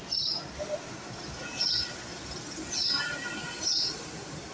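A small bird chirping: four short, high chirps about a second apart, over a steady faint background hiss.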